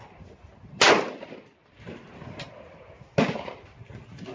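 Three AR-15 rifle shots with a short echo after each: one about a second in, then two more in quicker succession near the end.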